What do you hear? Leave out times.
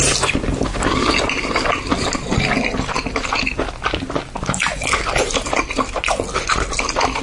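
Cooked king crab leg shells cracking and crunching as gloved hands break them open.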